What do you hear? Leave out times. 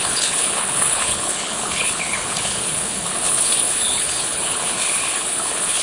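Outdoor bush ambience.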